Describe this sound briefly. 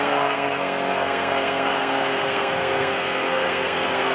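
Engine and propeller of a Pitts S-1S aerobatic biplane droning through a routine.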